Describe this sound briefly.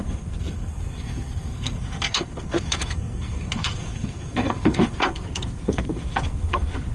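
Scattered clicks, taps and knocks of hands working in a car's front wheel well, wiping with a rag and handling the plastic fender liner, over a low steady rumble.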